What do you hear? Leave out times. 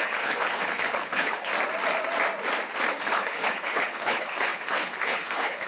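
Audience applause as the last sung note dies away.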